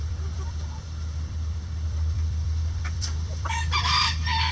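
Hens clucking quietly, then a rooster crows near the end, a rough call about a second long and the loudest sound here, over a steady low hum.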